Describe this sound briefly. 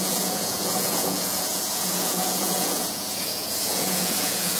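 Water from a hose spray nozzle hissing steadily into a narrowboat's portable cassette toilet as it is rinsed out.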